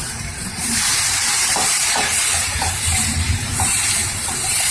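Pearl millet dosa batter sizzling on a hot griddle as the back of a ladle spreads it in circles, the scraping hiss swelling and fading with each sweep, about once a second, with a few faint ladle clicks.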